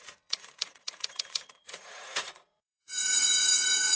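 Typewriter keys clacking in an uneven run, then a short rasping sweep with a final strike about two seconds in. About three seconds in, a loud steady ringing tone starts and holds.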